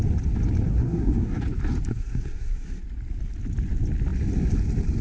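Wind buffeting the microphone over the rumble and rattle of a mountain bike riding down a rough trail, with a brief lull about two and a half seconds in.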